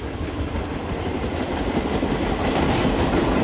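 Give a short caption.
Vintage New York subway train running on the rails, wheels clattering over the rail joints.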